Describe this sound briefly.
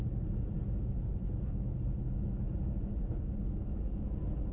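Airbus A321LR airliner heard from inside the cabin: a loud, steady deep rumble of engines and airflow during the takeoff.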